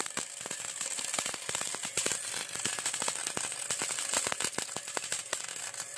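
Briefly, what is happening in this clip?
Wire-feed welder arc crackling steadily while welding a joint in an exhaust pipe.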